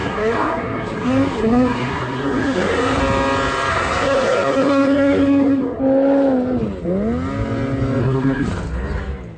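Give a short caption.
Lynx snowmobile engine with a 146-inch track, revved up and down over and over as it works through deep powder, the pitch dropping and climbing with each burst of throttle.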